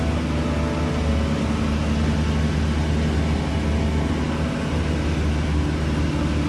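Steady drone of a Cessna 172's piston engine and propeller in flight, heard inside the cabin: a deep, even hum with a wide rushing noise over it.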